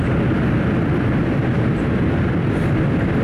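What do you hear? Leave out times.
Cabin noise of a Class 395 'Javelin' high-speed electric train running at speed, heard from inside the carriage: a loud, steady rumble of wheels, track and air, with a few faint light ticks and rattles.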